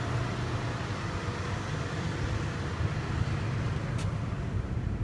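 Mitsubishi Pajero's 3.0-litre V6 idling steadily, with one brief click about four seconds in.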